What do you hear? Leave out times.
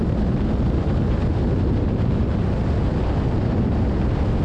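Dodge Challenger cruising at highway speed: a steady, loud rumble of road and engine noise with wind buffeting the microphone.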